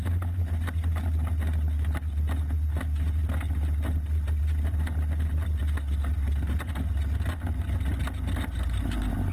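Off-road go-kart engine running loudly as the kart drives over rough, snowy ground, with frequent clicks and knocks from the ride. The engine eases off near the end.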